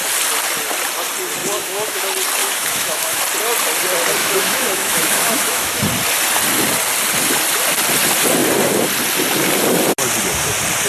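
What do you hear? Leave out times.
Strong wind rushing over the microphone, with small choppy waves lapping in shallow lake water.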